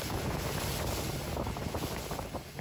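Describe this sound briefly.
Wind buffeting the microphone over choppy sea, with waves and a low rumble underneath.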